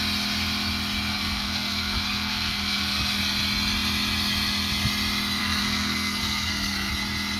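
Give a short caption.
Small engine of a backpack motorized mist-blower sprayer running steadily at constant speed while spraying, with wind rumble on the microphone.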